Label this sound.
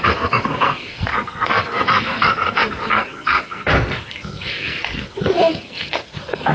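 dog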